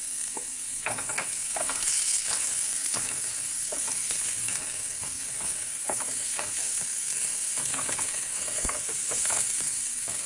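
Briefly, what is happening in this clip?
A spatula scraping and stirring dry flour in a metal pot, with frequent light scrapes and a few sharper taps against the pot, as the flour is toasted dry for a béchamel. Under it runs a steady sizzle of chopped onion and garlic frying in oil in a pan.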